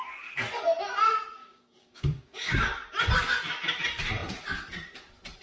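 Laughter in repeated bursts, with a short break a little before the middle.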